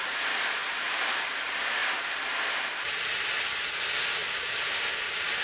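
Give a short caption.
Bicycle being backpedalled by hand: the rear freehub's pawls click steadily as the chain runs backwards through a foam-soaked chain-cleaning sponge.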